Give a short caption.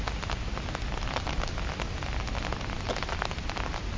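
Light rain pattering in small irregular drops, over a low steady rumble.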